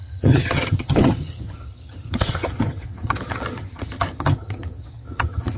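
Hand work on car dashboard wiring: a metal wire terminal is pinched tighter with diagonal pliers so it will grip, then worked into a plastic connector. There is a sharp knock about a second in, followed by scattered small clicks and rustles of wires and plastic.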